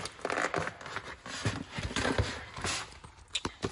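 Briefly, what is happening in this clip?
Cardboard shipping box being pulled open by hand: tape and cardboard flaps tearing and rustling in uneven bursts.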